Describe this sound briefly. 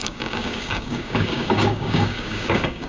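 Handling noise: irregular rustling with scattered knocks and clicks as the recording device is gripped and repositioned.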